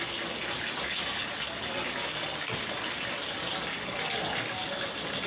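Steady, even hiss of background noise with a single sharp click about two and a half seconds in.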